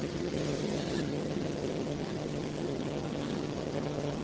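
Sea surf washing on the shore: a steady low rush of breaking waves.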